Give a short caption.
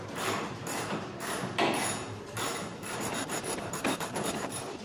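Ratchet wrench being worked on a bolt in a car's engine bay.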